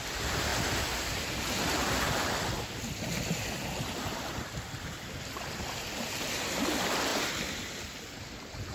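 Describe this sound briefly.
Small sea waves washing up a sandy beach.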